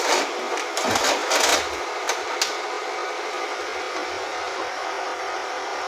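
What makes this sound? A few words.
circuit board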